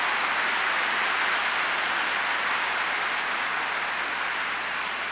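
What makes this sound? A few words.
applause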